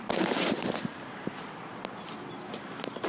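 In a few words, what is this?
car door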